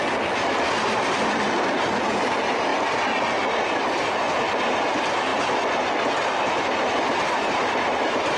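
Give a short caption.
Locomotive horn sounding one long multi-tone blast as the express approaches.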